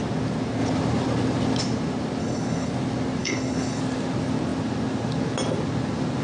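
Three light metallic clinks as a drum brake guide pin's spring retainer cap and spring are worked off with a tool, over a steady low hum.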